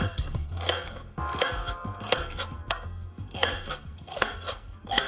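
Kitchen knife chopping celery on a cutting board: a steady run of quick cuts, each blade stroke knocking on the board.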